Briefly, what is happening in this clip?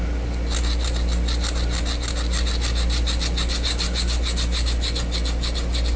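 Small needle file rasping back and forth across the rim of a metal can wheel in quick, steady strokes, smoothing its edge.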